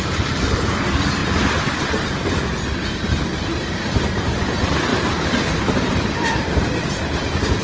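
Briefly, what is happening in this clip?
Railroad tank cars of a freight train rolling past close by.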